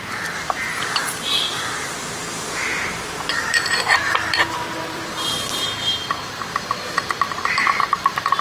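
Small stainless steel cup clinking and tapping against the rim of a blender jar as ginger juice is poured and shaken out of it. Scattered clinks start about three and a half seconds in, and a quick run of taps comes near the end.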